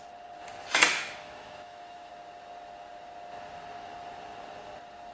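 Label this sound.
view camera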